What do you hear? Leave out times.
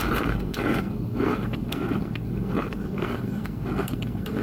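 A person biting into and chewing a crunchy, hollow banana coconut wafer roll.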